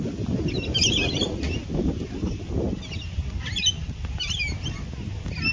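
Birds calling in several short bursts of squeaky chirps, over a steady low rumble.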